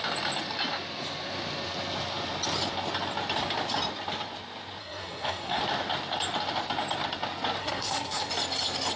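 Small crawler bulldozer working in loose sand: its diesel engine runs steadily while the steel tracks clatter, with irregular sharp metallic clanks from the tracks and blade.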